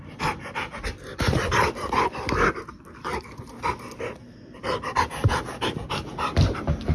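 Rottweiler panting hard in quick rhythmic breaths, which ease off briefly about halfway through.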